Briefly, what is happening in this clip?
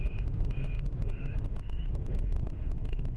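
Steady rush of airflow in a glider's cockpit, the loudest sound. Over it the audio variometer beeps all the way through, its pitch slowly wandering up and down as the lift changes while the glider circles.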